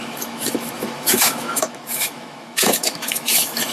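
Cardboard camera box being handled and opened by hand: scattered short scrapes and rustles, the loudest about one and a half seconds in and again near three seconds.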